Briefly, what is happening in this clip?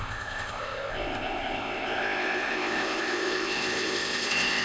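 Huina RC excavator's small electric motors and gearboxes whining as it runs on its tracks, the pitch shifting slightly as the motors change speed.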